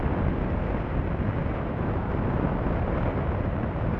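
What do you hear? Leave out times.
Steady rush of wind over the camera microphone and road noise from a Honda CB500F motorcycle cruising at a constant speed, with the engine buried in the noise.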